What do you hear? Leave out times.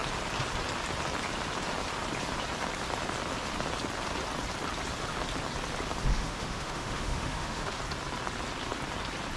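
Heavy rain pouring steadily.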